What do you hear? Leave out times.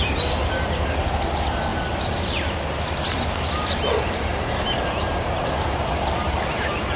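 Waterfowl calling across a lake: many short, scattered calls over a steady low rumble.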